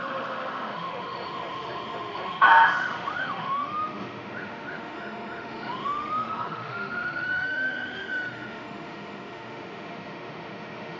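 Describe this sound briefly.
Parading fire trucks sounding their sirens, wailing up and down in pitch.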